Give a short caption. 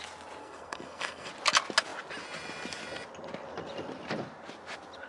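Footsteps crunching and shifting in snow as a shooter settles behind a tripod-mounted rifle.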